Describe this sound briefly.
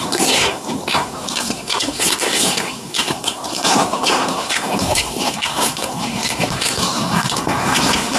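Two people eating rice and curry with their hands, chewing with mouth smacks: a dense, irregular run of small clicks with no pauses.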